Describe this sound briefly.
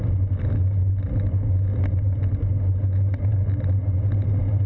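Steady low rumble of wind and road vibration picked up by a seat-post-mounted GoPro as the bicycle rolls along a paved path, loud and unchanging with no distinct events.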